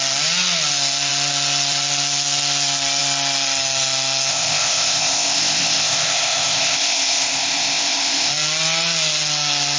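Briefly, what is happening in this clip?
Stihl MS 461 two-stroke chainsaw cutting into a felled log under full throttle, its engine note sagging and recovering as the chain bites.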